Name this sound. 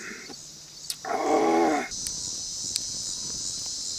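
insects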